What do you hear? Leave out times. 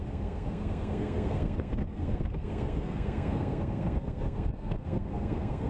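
Willys M38 jeep's four-cylinder flathead engine running steadily at road speed, heard through heavy wind buffeting on an open-mounted GoPro microphone on the windshield frame.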